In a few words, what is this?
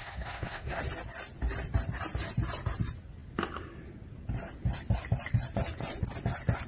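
paintbrush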